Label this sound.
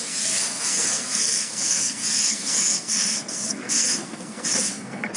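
steam locomotive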